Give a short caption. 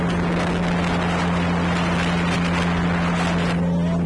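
A small boat's motor running at a steady speed, a constant low drone.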